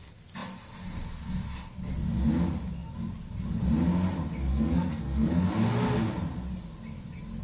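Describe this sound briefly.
A motor vehicle's engine running and revving, its pitch rising and falling.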